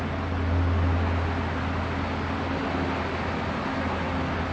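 Steady low mechanical hum of a powered-up 1988 Okuma MC-4VA vertical machining center running idle, swelling slightly about a second in.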